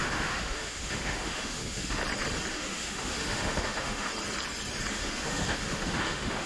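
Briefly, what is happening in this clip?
A mountain bike riding a dirt singletrack, with wind rushing on the microphone over the ride noise.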